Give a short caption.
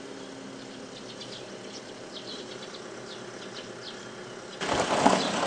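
Small birds chirping.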